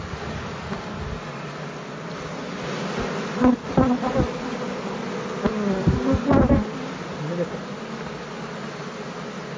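A colony of Asian honey bees (Apis cerana) humming steadily on an opened comb. A few loud knocks and close buzzes come about four and six and a half seconds in.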